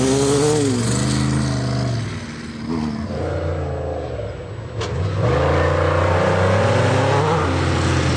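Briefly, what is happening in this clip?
Race engines of a methanol-burning sandrail and an Ultra4 Jeep Wrangler at full throttle.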